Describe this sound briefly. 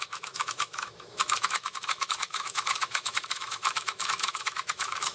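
Fast typing on a Redragon K553 mechanical keyboard with Outemu Blue clicky switches.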